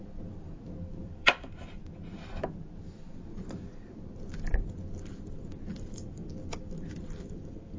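Sharp clicks and knocks of steel dishes being handled and set down on a table, the loudest about a second in and another near the middle, then soft squishing as a hand starts working into a heap of mashed eggplant.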